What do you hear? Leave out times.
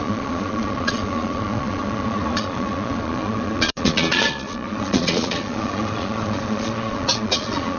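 A steady machine hum.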